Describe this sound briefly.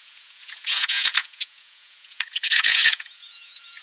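Cordless drill driving screws into a plywood box panel in five short bursts, with a couple of small clicks between them.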